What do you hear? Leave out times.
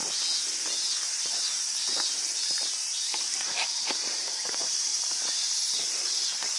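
Steady high-pitched chorus of insects droning in the trees, with footsteps at a walking pace on a paved path.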